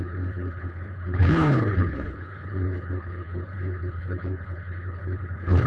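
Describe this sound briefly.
Suzuki Hayabusa inline-four motorcycle engine in a small race car, running loud at high revs.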